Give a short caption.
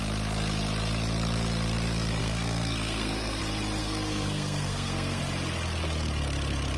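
New Holland 3630 tractor's three-cylinder diesel engine running hard as it pulls a loaded earth trolley through loose sand.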